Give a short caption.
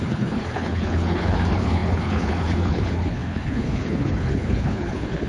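Four-wheeler (ATV) engine running while being ridden over rough ground.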